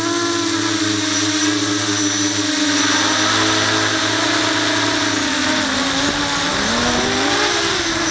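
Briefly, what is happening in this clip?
Brushless motors and 5-inch propellers of an FPV quadcopter (Brotherhobby Returner R5 motors, HQProp props), heard through its onboard GoPro.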